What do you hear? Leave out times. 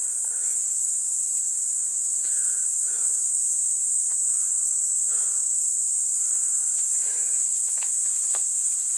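Steady, high-pitched chorus of insects singing in the forest.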